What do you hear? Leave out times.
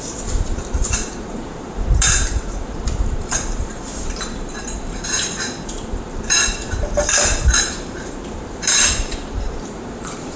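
Metal forks clinking and scraping on ceramic plates during a meal of noodles and fried chicken, in irregular clinks with a few sharper ones along the way, mixed with wet eating and noodle-slurping sounds.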